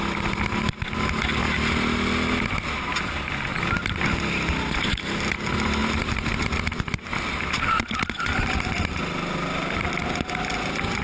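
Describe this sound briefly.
Go-kart engine heard from on board, revving up and easing off again and again as the kart drives round the track, with frequent knocks and rattles throughout.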